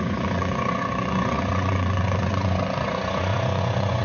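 ATV engine running steadily under load as it churns through deep mud, its note shifting up and down a little a couple of times.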